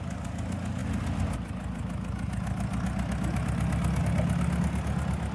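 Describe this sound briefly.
Clark G500-Y55 LPG forklift engine running while the truck is driven, its speed rising and falling, with three brief drops in level.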